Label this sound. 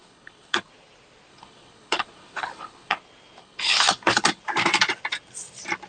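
paper trimmer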